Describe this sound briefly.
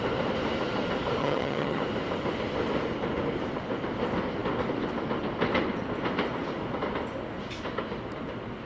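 E7 series Shinkansen train pulling away and accelerating: a steady running noise with a whine that rises in pitch.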